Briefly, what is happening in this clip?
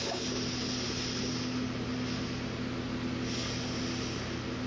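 Compressed air forced through a snowmobile's cooling system, pushing the last coolant out of the drain hose into a bucket of coolant. After a quieter stretch.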